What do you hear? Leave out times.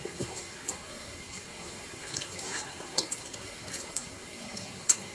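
Close, wet eating sounds: lips smacking and sucking at pieces of fish held in the fingers. They come as a string of irregular short clicks.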